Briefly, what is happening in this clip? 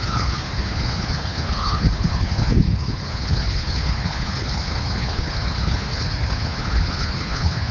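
Fountain jets spraying and the water splashing down into a lake: a steady, even hiss of falling water over a low, uneven rumble.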